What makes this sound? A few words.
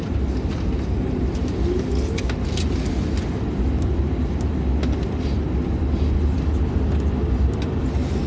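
turboprop engine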